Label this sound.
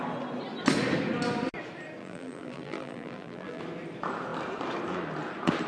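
hammer throw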